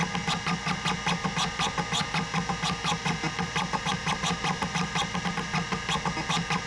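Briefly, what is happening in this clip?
Hitachi DK505-2 26MB stepper-motor hard drive seeking at random during a SpinRite benchmark.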